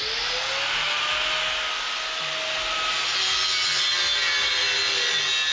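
Angle grinder with a thin cut-off disc cutting a V-shaped pie cut into 3 mm steel angle iron: a steady, loud grinding hiss, with the motor's whine rising in pitch over the first second or so.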